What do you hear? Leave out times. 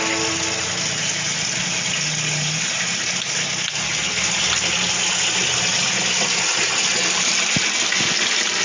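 Water gushing and splashing steadily from a DIY pond filter box made from an old refrigerator, churning through its filter tray and pouring out of three PVC outlet pipes into the pond below.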